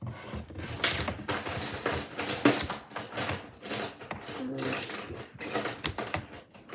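Colouring pencils being dumped out and rummaged through: an irregular run of light clicks, rattles and knocks.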